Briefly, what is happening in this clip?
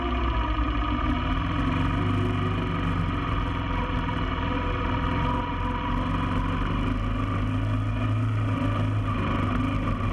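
1995 Honda Foreman ATV's single-cylinder engine running as the four-wheeler drives along.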